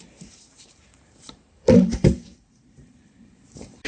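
Two sharp wooden knocks about a third of a second apart, the first the louder, from a log pole being handled on a bushcraft shelter frame.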